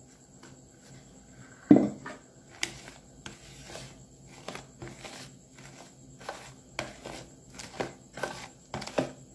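White plastic spoon stirring a thick, lumpy batter of Amrutham powder and liquid in a plastic bowl, with irregular scraping and tapping strokes about two a second. A sharp knock about one and a half seconds in is the loudest sound.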